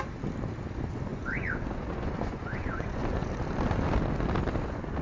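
Street noise: a steady low traffic rumble with wind buffeting the microphone. Over it come a few short chirps that rise and fall in pitch, near the start and again about one and a half and three seconds in.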